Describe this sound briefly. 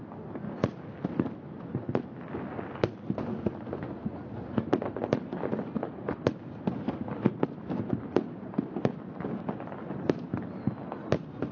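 Fireworks display: aerial shells bursting one after another, with many sharp bangs at irregular intervals and crackling and rumbling in between.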